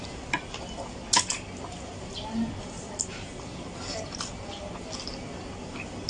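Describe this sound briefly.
A person eating.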